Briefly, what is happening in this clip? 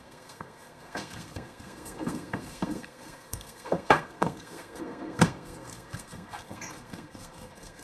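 Wooden rolling pin rolling out dough on a stainless steel counter, with irregular knocks and clacks of the pin and hands against the metal.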